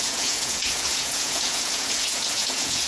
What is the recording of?
Soundscapes > Nature
RAIN Freezing, Cold Winter Night Nicholas Judy TDC
Freezing rain in a cold winter night.
cold, freezing-rain, nature, night, Phone-recording, winter